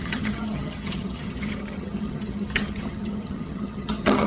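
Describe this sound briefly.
Crinkling plastic wrap and seriously sticky packing tape being worked loose from a plastic-wrapped speaker, crackling, with a few sharp clicks and a steady low hum underneath.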